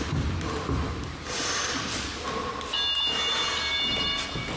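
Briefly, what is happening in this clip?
Cage sparring: repeated thuds and knocks of bodies and gloves against the chain-link fence and padded posts.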